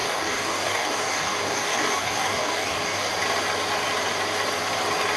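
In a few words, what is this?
milling machine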